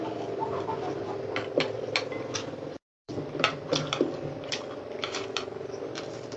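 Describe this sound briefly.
Eating utensils clicking and tapping against bowls: many light, irregular clicks over a faint steady hum.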